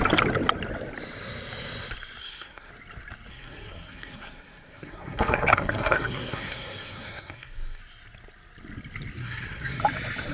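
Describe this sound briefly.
Scuba diver breathing through a regulator underwater.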